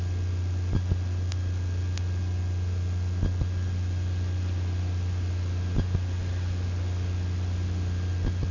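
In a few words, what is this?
hum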